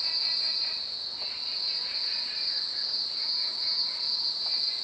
Frogs chirping, Cicada sounds, Birds singing.
Zoom H2n MS+XY